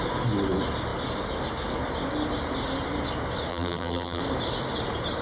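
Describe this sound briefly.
Small birds chirping again and again over a steady background hiss.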